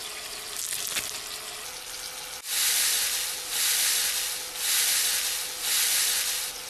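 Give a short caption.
Pasta, tomatoes and asparagus sizzling in a frying pan on a portable gas stove.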